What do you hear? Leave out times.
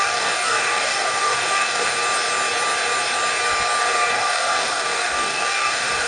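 Embossing heat tool blowing hot air steadily, with a constant high whine over the rush of air, drying a bead of wet ink on an acetate panel.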